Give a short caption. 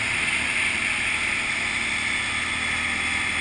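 ATV engine running at a steady cruise, mixed with tyre and wind noise, as the quad drives along a gravel track.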